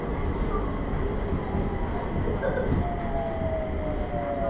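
Inside an SBS Transit Series C810 (Mitsubishi Crystal Mover) rubber-tyred light-rail car: a steady running rumble. From about three seconds in, its Mitsubishi Electric IGBT-VVVF traction whine falls in pitch as the car slows.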